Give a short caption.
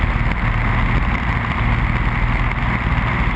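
Briggs & Stratton Animal single-cylinder four-stroke kart engine running hard at a near-steady speed, heard from onboard the kart.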